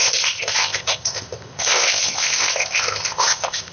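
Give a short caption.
A box of 2017-18 Upper Deck Series One hockey card packs being opened and emptied: foil pack wrappers crinkling and rustling against the cardboard as they are pulled out and set down, with a few sharp knocks.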